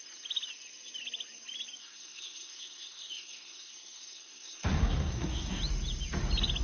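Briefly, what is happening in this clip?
Outdoor nature ambience: many short bird chirps and twittering calls over a steady, high insect trill.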